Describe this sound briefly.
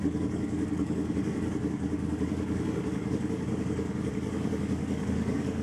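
The custom 1972 Chevy pickup's V8 idling steadily.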